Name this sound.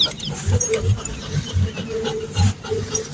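dog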